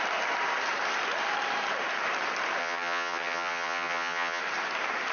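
Crowd applauding steadily, the clapping slowly dying down.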